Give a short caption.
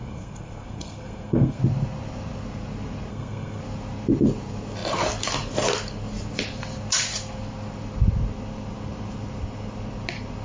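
Hands handling a wooden bowl and containers on a kitchen worktop: a few sharp knocks and a dull thud.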